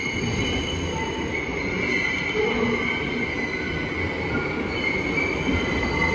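Subway train running, its wheels squealing on the rails in several steady high tones over a continuous low rumble.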